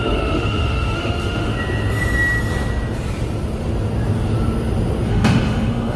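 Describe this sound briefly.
A Z subway train braking into a station.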